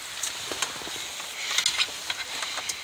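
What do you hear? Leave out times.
Scattered faint clicks and taps of hands handling plastic dashboard trim.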